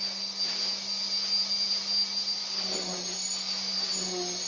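Electric concrete vibrator running in freshly poured slab concrete: a steady hum with a high-pitched motor whine that wavers slightly.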